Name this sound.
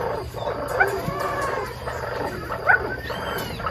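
birds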